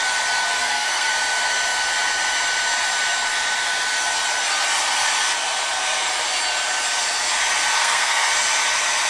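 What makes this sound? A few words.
hair dryer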